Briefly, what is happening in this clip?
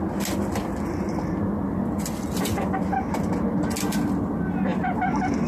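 Hens pecking at a sprig of curly kale held out by hand: scattered sharp pecking clicks, with short, soft clucks mixed in.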